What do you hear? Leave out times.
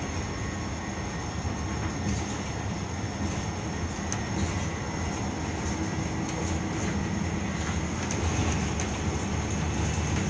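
Inside a Volvo B12BLEA articulated bus under way: the diesel engine and driveline running steadily, with road noise and interior rattle. A faint whine drifts slowly up and down in pitch as the bus changes speed.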